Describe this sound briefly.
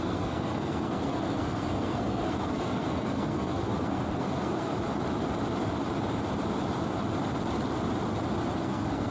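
Engines of motorised outrigger fishing boats running in a steady drone, over a continuous wash of surf.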